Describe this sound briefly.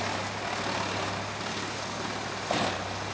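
Tractor-driven drum wood chipper running under load, chewing birch logs over the steady running of the tractor engine.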